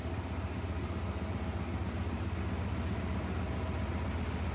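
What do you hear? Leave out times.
State Railway of Thailand diesel locomotive's engine running deep and loud as it hauls a passenger train out of the platform.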